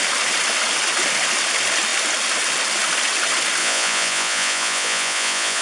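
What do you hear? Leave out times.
A small waterfall on a mountain stream, water spilling over mossy rocks and splashing into a shallow pool as a steady, even rush.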